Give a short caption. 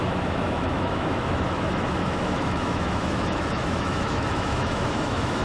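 Processing machinery running steadily: hopper-fed drum and shaking sieve trays sorting granular leaf material, an even, dense mechanical noise with a low hum underneath.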